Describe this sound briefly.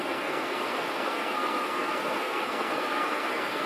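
Freight train of container wagons rolling past along the riverbank, a steady rumble and hiss that slowly grows louder, with a faint held whine.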